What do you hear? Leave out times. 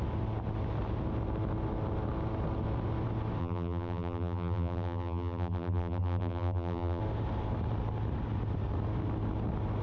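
Honda NSR 125's single-cylinder two-stroke engine running at road speed.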